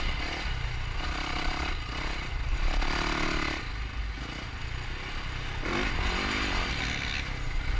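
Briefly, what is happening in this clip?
Yamaha 450 four-stroke single-cylinder dirt bike engine ridden hard off-road, revving up and falling back again and again as the rider works the throttle, with a few sharp knocks from the bike.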